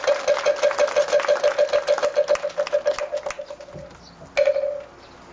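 Moktak (Buddhist wooden fish) struck in a roll that speeds up and grows fainter until it fades out, then one last single stroke about four and a half seconds in.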